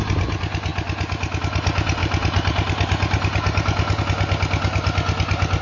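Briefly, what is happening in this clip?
RT 140 Plus single-cylinder diesel engine running steadily with a fast, even firing beat.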